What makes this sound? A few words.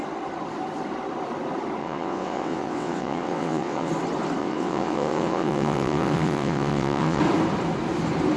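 ride train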